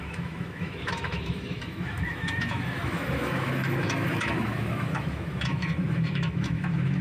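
A vehicle engine running steadily with a low rumble, with a few light clicks and knocks scattered through.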